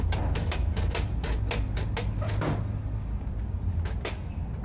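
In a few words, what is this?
printer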